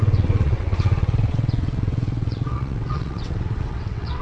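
Motorbike engine running at low speed with a rapid low beat, gradually getting quieter.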